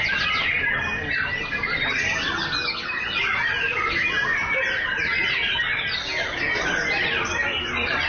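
Several white-rumped shamas (murai batu) singing at once, a dense overlapping chorus of quick rising and falling notes.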